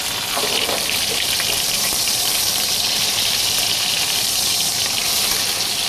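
Breaded chicken cutlets shallow-frying in oil in a sauté pan: a steady sizzle with fine crackling. The cutlets are golden brown and close to cooked through.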